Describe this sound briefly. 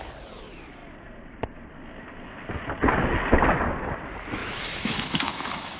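An electric mountain bike rushing down a dirt trail and jumping a lip close past the camera, the sound slowed and muffled for slow motion.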